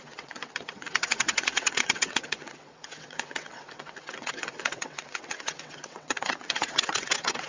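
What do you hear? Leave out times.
Rapid ratcheting clicks from a hand screwdriver driving screws into the particleboard bookcase.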